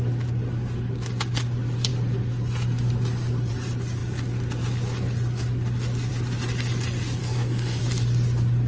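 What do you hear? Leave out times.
Plastic cling wrap crinkling in short, scattered crackles as it is pulled and wrapped around a ball of dough, over a steady low hum.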